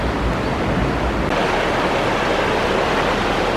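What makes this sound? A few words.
ambient noise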